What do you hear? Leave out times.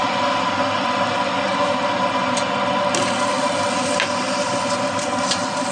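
Sliced onions frying in butter in a nonstick pan, sizzling as they are stirred with a wooden spatula that clicks and scrapes against the pan now and then.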